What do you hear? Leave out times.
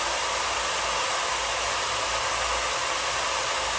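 RIDGID 600 hand-held power drive running steadily, turning a 1-1/4 inch pipe die on steel pipe, with an even motor whine.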